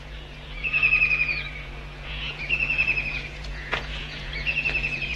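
A bird trilling three times, each a short rapid trill lasting under a second, over a steady low hum. A few faint clicks come in the second half.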